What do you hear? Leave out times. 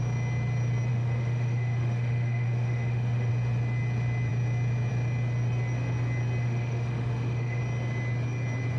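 Running centrifugal chiller plant machinery: a loud, steady low hum with steady high-pitched whining tones over a hiss.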